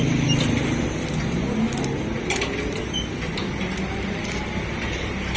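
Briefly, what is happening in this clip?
A motor vehicle engine running nearby, its pitch rising and falling, with scattered light clicks over a steady background hum.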